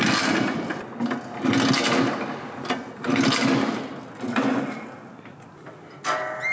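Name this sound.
scooter kickstart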